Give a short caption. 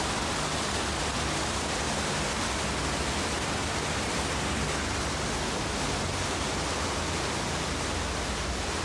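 Steady rushing noise aboard a moving boat: wake water churning behind the stern and wind, with a low engine rumble beneath.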